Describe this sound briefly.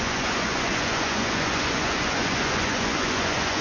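Steady hiss of light rain falling outdoors.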